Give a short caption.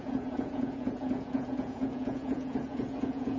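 High-speed flatbed label die-cutting press running, rated at 450 strokes a minute: a fast, even stamping clatter over a steady machine hum.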